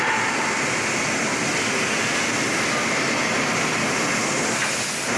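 Steady rushing din of a locomotive repair shop, even and without a clear pitch, dipping briefly near the end.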